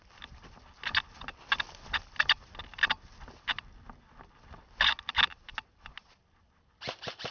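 Footsteps crunching through dry fallen leaves as the player moves through the woods, a few steps a second. Near the end comes a rapid string of about eight sharp snaps from an airsoft rifle firing.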